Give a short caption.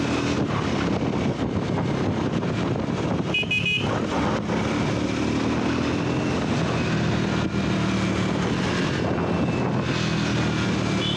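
Triumph 400's liquid-cooled single-cylinder engine running in traffic, its pitch rising and falling with the throttle.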